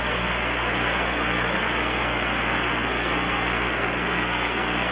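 Steady hiss of the Apollo 11 air-to-ground radio channel, with a faint low hum underneath.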